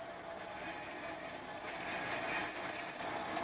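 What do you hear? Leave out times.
Metalworking lathe running while a parting tool plunges into a turning piston to cut its ring groove.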